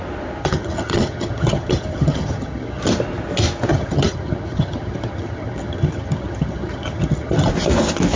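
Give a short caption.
Round plastic adjustable AC vent being pushed by hand into its ceiling opening to snap it in place: irregular plastic clicks, knocks and creaks, a few of them sharp and loud.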